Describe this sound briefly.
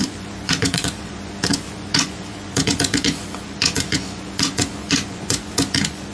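Keys of a Casio MX-8 desktop calculator being pressed one after another in quick, irregular succession, a short plastic click with each press as figures are entered, over a faint steady hum.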